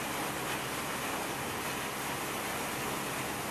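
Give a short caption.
Wood sawdust crusher and its blower running at full speed: a loud, steady noise over a low hum, with occasional short knocks as wood scraps shovelled into the hopper are crushed.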